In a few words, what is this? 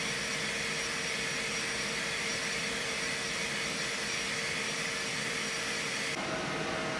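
background noise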